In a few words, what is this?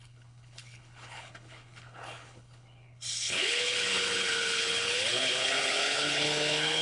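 rotary tool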